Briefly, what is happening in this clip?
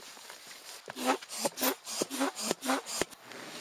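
Foot-operated bellows pump inflating an inflatable kayak and its seat through a hose.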